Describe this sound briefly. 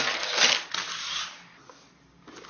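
Coach Dakota leather bucket bag being handled on a table, its gold-tone metal clips and hardware clinking and jingling amid leather rustle.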